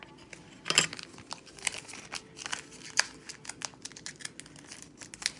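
Crinkly plastic packaging being handled and pulled open: a dense run of sharp crackles, with one loud crack about a second in.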